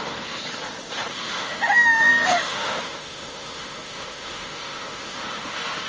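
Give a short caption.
Oxy-fuel cutting torch hissing steadily as it burns through a steel plate.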